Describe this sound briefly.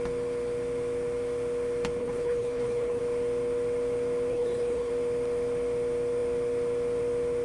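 Egg incubator running with a steady electric hum, a strong low tone with its overtone.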